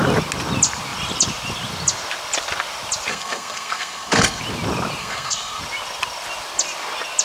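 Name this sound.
camera handling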